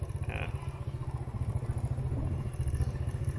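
Low, steady rumble of a motorbike riding along a street at an even pace.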